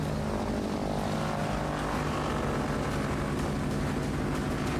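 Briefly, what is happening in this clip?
Cessna 310 piston aircraft engine and propeller running steadily on a ground warm-up run, just after starting.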